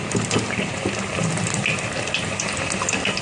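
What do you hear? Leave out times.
Hot oil sizzling and crackling in a kadai as a dough sweet deep-fries, with scattered sharper clicks. Hot oil is ladled over the sweet from a slotted spoon and trickles back into the pan, which makes it puff up.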